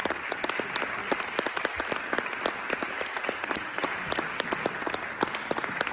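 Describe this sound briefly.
Concert audience applauding, many hands clapping in a steady, dense stream.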